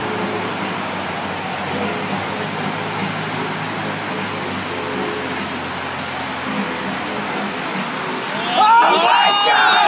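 Steady rush of splashing water from a mini-golf water fountain. Near the end, people break into loud shouting over it.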